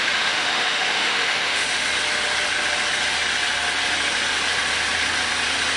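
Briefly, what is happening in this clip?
Homemade band sawmill running steadily, its band blade sawing lengthwise through a teak log.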